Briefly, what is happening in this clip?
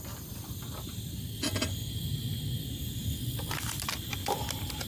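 Camp-cooking handling sounds: sharp clicks and clacks from a stainless steel kettle and a gas canister stove.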